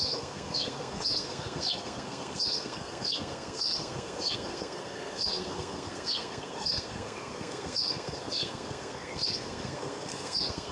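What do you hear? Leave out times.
Small garden songbirds calling.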